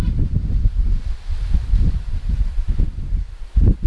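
Wind buffeting the microphone on the open deck of a cruise ship under way at sea: a loud, irregular low rumble with a fainter rush of air above it.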